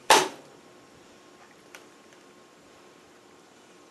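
A single sharp clack about a third of a second in as an empty plastic body cream bottle is put down, followed by quiet room tone with a faint steady hum.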